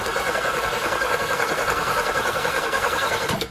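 A car engine running loudly and steadily, cutting off abruptly near the end.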